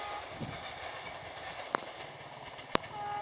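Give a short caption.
Express passenger train's coaches rattling past at speed, wheels clattering on the rails.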